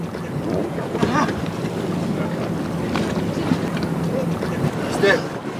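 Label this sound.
boat engine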